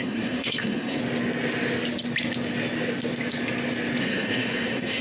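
Water dripping and splashing from a cloth bundle of salted carrot and radish shreds being wrung out by hand over a bowl of water, in irregular drops.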